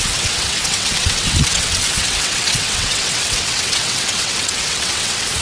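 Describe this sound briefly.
Steady rain falling on leafy fruit trees, an even hiss.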